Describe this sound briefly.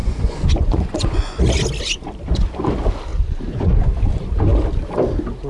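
Wind buffeting the microphone on a small boat at sea, with irregular low thumps and splashes of water against the hull.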